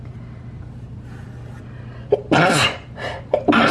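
A woman coughing hard, two loud bursts about a second apart after a couple of seconds of quiet, each with a quick breath in just before it. She has been sick.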